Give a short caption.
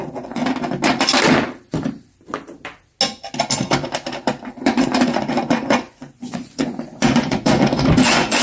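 Hands-on assembly noise: irregular clicks, clinks and rustling as the powder coating unit is fitted and bolted into its housing.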